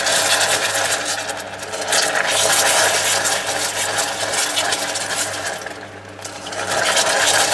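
Hot caramel in a stainless saucepan bubbling and sizzling as hot cream is added a little at a time and stirred in with a spatula, over a steady low hum. The sizzling eases briefly about five and a half seconds in, then picks up again.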